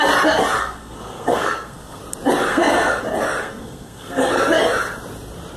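Woman coughing in three short fits about two seconds apart, with a single smaller cough between the first two.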